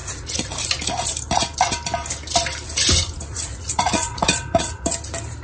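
Stainless steel bowl clinking and scraping against a steel pot as rice is pushed out of it by hand, in a string of irregular knocks, several of which leave a short metallic ring.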